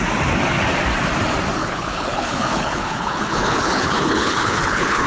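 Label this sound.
waves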